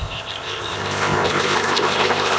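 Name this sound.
stream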